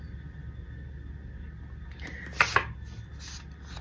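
A paper note or card being handled: two quick, sharp papery flicks about two and a half seconds in, over a low steady room hum.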